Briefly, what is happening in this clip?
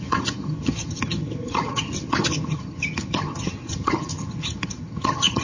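Tennis ball struck back and forth with rackets in a net volley drill on a hard court.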